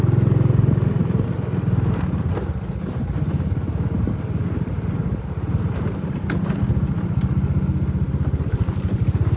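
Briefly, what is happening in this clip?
Motorbike engine running while riding over a rough dirt track, heard from the rider's seat, easing off and picking up again as the throttle changes.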